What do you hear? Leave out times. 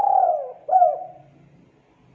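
Spotted dove cooing.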